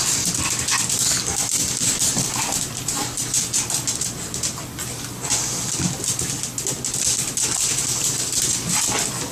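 A pack of small long-haired dogs moving about on a hard kitchen floor: scattered clicking of claws and soft whines as they beg.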